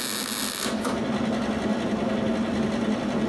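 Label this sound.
MIG welder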